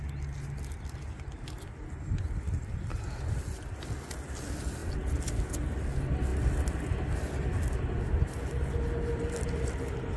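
Hands scraping and rustling in loose soil and wood-chip mulch, digging around the base of a plant to pull up its roots, with many small scattered crackles over a steady low rumble.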